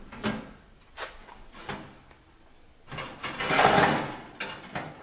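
A wire grill rack of an electric smoker being slid out of its metal box, rattling and scraping against the runners, with a few light clicks and taps before it. The loudest clatter comes about three and a half seconds in.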